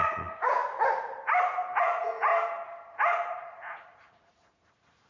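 West Siberian laika hunting dogs barking in a steady run of about two barks a second: a bay at game that the hunter takes to be a bear. The barking cuts off about four seconds in.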